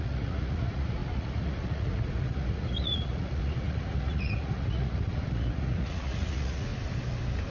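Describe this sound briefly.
City street traffic.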